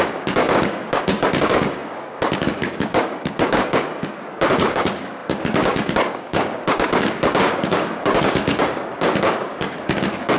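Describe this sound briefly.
Fireworks barrage fired at close range: a few separate bangs.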